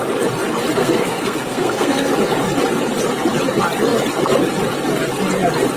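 Water splashing, trickling and dripping as a cast net is swished in shallow water and lifted out streaming.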